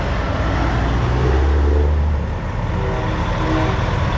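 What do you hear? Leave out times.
Big rig diesel engines running as semi-trucks drive out.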